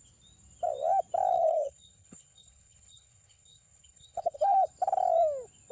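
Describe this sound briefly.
Spotted dove (tekukur) cooing.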